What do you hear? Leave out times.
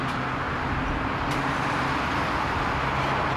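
Jet engines of a Boeing 737-400 freighter at taxi power: a steady rushing noise over a low hum.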